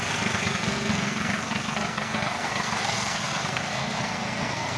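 Motorcycle and motor-rickshaw traffic heard from a moving vehicle: a steady engine hum under wind and road noise.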